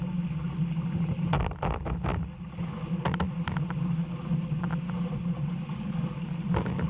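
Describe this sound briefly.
A boat on open water: a steady low engine-like drone runs throughout, broken by frequent short sharp knocks and gusts, which are likely wind on the microphone and the hull hitting waves.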